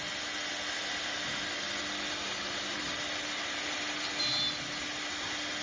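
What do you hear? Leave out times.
MC1325 CNC router's electric spindle running at speed with a steady whine while its small bit cuts into plywood.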